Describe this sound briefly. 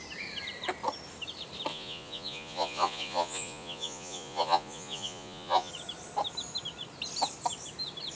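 Young chickens peeping over and over, short high notes falling in pitch, mixed with short lower clucking notes.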